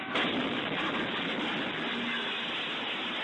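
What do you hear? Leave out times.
A train collision heard from the train's cab.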